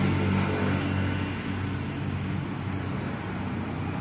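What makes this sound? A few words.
vehicle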